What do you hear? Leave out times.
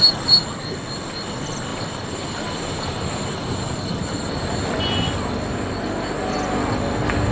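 Night ambience.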